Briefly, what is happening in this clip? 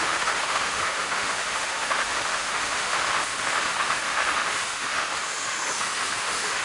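Wind and road noise rushing past a camera held at the open side window of a moving semi-truck.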